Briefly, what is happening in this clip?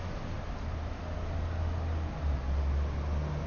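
Road traffic on a city street.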